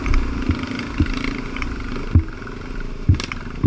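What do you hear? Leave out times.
Dirt bike engine running steadily at trail speed, with frequent sharp knocks and rattles as the bike rides over a bumpy dirt trail.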